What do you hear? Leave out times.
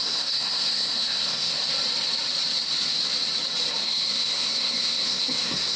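Large sawmill band saw ripping a timber beam lengthwise.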